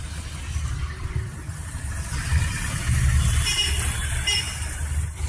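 Car engine running at idle, a low steady rumble that swells and eases slightly.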